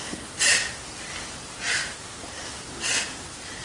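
A woman's sharp, audible exhales, three of them about a second apart, each forced out as she twists and switches legs in a core crunch exercise.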